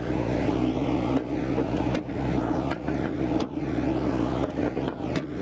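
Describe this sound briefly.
Summit TX25 compact tractor's diesel engine idling steadily, while heavy 70-pound suitcase weights are set into its steel loader bucket one after another, each landing with a sharp clunk, about seven in all.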